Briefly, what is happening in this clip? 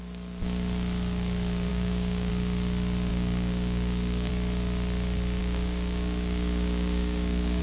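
Steady electrical hum with tape hiss from an analog video transfer.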